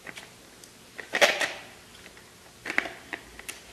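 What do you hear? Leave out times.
Pliers and hands working a fitting into a plastic headlight bucket: scattered sharp clicks and crunching snaps with short scrapes between them.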